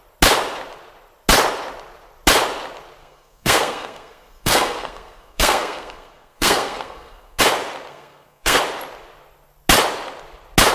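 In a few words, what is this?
pistol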